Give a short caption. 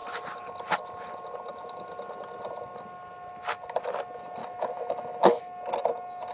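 Scattered light clicks, taps and scratchy handling noises of a door handle and its screws being fitted by hand onto a skid steer's glass door panel, with a few sharper ticks, over a faint steady hum.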